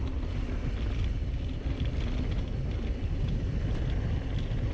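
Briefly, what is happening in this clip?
Wind buffeting a chest-mounted action camera's microphone as a mountain bike rolls fast down dirt singletrack.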